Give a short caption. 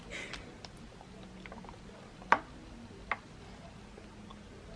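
Thick, thickening soap batter being poured slowly from a plastic bucket into parchment-lined wooden loaf molds: faint handling noise with a few sharp clicks and taps.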